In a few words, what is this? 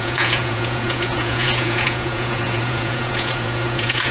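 candy wrapper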